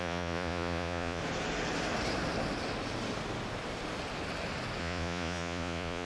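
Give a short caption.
Shallow river running fast over stones: a steady rush of flowing water.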